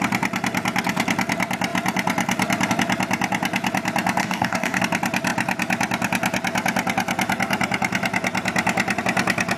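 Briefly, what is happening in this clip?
1948 John Deere A's two-cylinder engine running hard while pulling under load, with a rapid, even firing beat.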